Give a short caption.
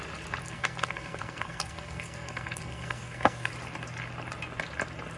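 Pieces of floured Japanese fried chicken (karaage) deep-frying in hot oil: a steady bubbling sizzle with many scattered crackles and pops, over a steady low hum.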